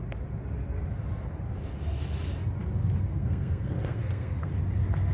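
Steady low rumble of a large indoor hall's background noise, with a few faint clicks.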